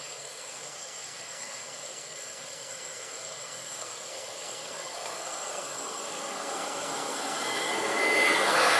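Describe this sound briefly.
A vehicle passing by.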